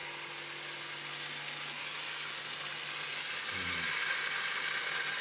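Chicken satay skewers sizzling on a hot round grill pan over a gas burner. The sizzle grows louder about halfway through as more skewers are laid on.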